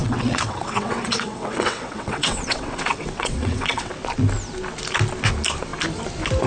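A person chewing food, with many short, irregular clicks of the mouth.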